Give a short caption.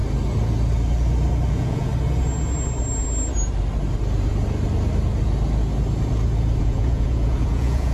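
Semi-truck's diesel engine pulling under throttle, heard from inside the cab.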